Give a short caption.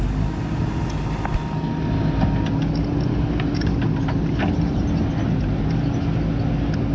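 JCB backhoe loader's diesel engine running under load as the backhoe arm digs.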